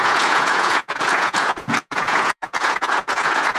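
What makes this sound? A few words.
applause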